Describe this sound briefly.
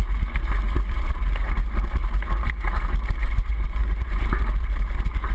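Steady low rumble and wind noise of a mountain bike riding a dirt forest trail, heard through a handlebar-mounted camera's waterproof housing.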